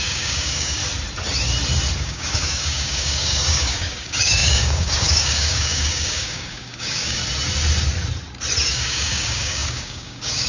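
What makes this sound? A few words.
RC car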